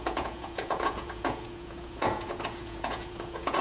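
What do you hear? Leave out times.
Irregular clicks, knocks and clatter of hands and tools working on the wooden cabinet of a Fisher 550T stereo receiver as it is taken apart.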